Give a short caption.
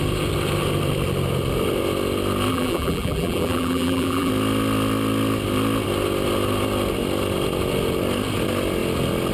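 Yamaha YFZ450 sport quad's single-cylinder four-stroke engine running hard on sand, its pitch rising and falling over and over with the throttle, over a steady rushing noise.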